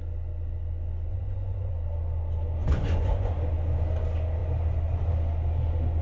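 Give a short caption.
Kintetsu 1026 series electric train heard from inside the cab, running and gathering speed: a steady low rumble that grows slowly louder.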